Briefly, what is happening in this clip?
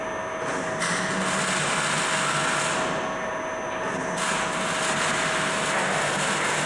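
Automatic frame-transfer machine running, its electric gear-motor drives moving a loaded steel frame along the rails.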